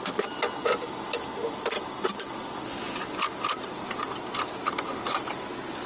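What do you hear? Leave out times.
Plastic dashboard parts clicking as a hand works them: the push-to-open storage compartment lid and the adjustable louvres of an air vent, giving a string of sharp, irregular clicks and snaps over a steady faint hum.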